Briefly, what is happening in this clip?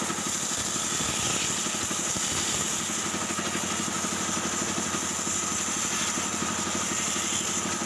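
Band saw motor and blade running steadily, a continuous machine hum with a steady high whine, while wooden blocks are fed across its table.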